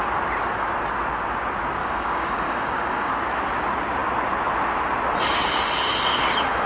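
Steady whir of a stationary NSW TrainLink V-set double-deck electric train's onboard equipment. About five seconds in comes a sharp hiss of air with a falling whistle, lasting about a second and louder than the rest, from the train's air-brake system.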